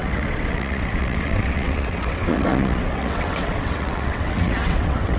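Steady low rumble of a vehicle engine running in street noise. A brief voice sounds about two and a half seconds in, and a thin high tone comes and goes in the second half.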